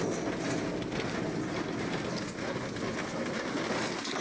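Glider rolling out on a grass airstrip after touchdown: a steady rumble and rattle of the wheel and airframe over the rough ground, with a jolt right at the start and a few sharper knocks near the end.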